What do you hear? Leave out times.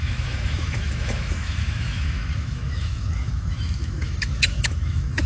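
Steady low rumble under scattered sharp clicks and taps as young macaques handle a plastic cup.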